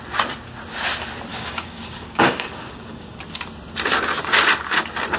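Handling noise as a backpack is taken off and set down, with a single sharp thump about two seconds in as it drops onto the carpet. Near the end comes a stretch of paper rustling as a large sheet of rolled paper is handled.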